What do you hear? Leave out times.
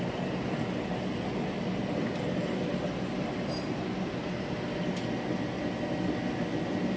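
Steady low hum and hiss of a running reef aquarium's pumps and water flow, with a couple of faint clicks.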